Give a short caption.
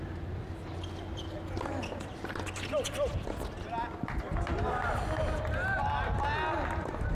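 Outdoor tennis court ambience: faint voices far off, a few sharp knocks of tennis balls and a steady low wind rumble on the microphone.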